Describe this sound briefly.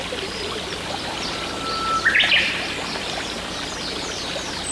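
Wild birds singing over a steady outdoor hiss, with many high chirps.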